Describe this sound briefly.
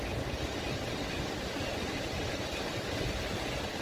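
Steady noise inside a car moving slowly through heavy rain: a low engine and tyre rumble on a wet road, under an even hiss of rain on the car.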